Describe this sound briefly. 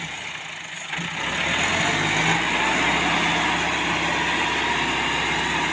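Massey Ferguson 385 tractor's four-cylinder diesel engine running hard while pulling a heavily loaded brick trailer through soft sand.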